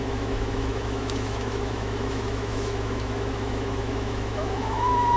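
An Easter Egger hen gives one drawn-out call about four and a half seconds in, rising and then holding its pitch for about a second, over a steady low room hum.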